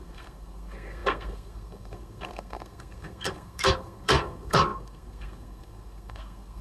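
Three sharp knocks about half a second apart, a little past halfway through, with a softer thump and a few faint taps before them over a low steady hum.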